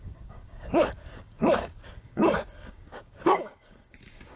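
A dog barking four times in a row, short loud barks spaced roughly a second apart.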